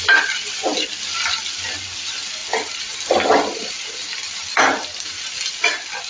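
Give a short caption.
Onions, dried red chillies and dals sizzling in hot oil in a steel kadai, the tempering (oggarane) for chitranna, under a steady hiss. A steel ladle scrapes and clinks against the pan as it is stirred.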